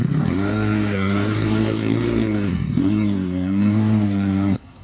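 Dirt bike engine revving under throttle, its pitch climbing, dipping about three seconds in, then rising again. The sound drops out abruptly for a moment near the end.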